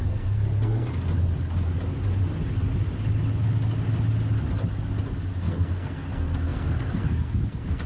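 Vehicle engine idling, a steady low rumble.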